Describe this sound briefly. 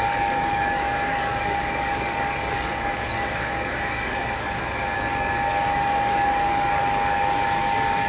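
Large cabinet egg incubator running: a steady mechanical hum over a low rumble.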